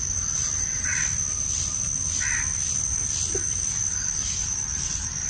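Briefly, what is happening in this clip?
Outdoor ambience: a steady high insect drone.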